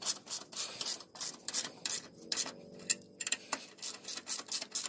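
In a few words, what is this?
ratchet wrench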